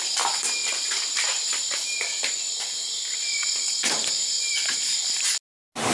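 Night chorus of crickets: a steady high-pitched trill with scattered light clicks over it. It cuts off suddenly about five and a half seconds in, and after a brief silence a steady vehicle rumble begins.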